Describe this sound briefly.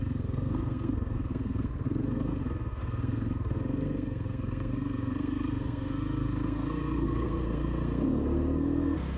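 Dirt bike engine running.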